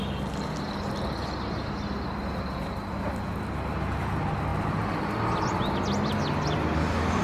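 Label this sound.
traffic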